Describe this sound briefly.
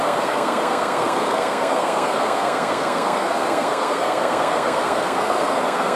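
Steady rushing of river water flowing fast over rapids around the bridge piers.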